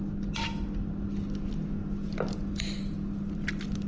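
A spoon stirring a soft bacon-and-cheese stuffing in a bowl: squishing, with a few sharp clinks and scrapes of the spoon against the bowl, over a steady low hum.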